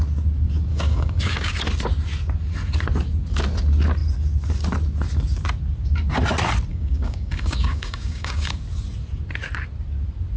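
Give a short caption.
Cardboard box and paper being handled: irregular rustling, crinkling and tapping as the instruction booklet and packing paper are lifted out and turned over.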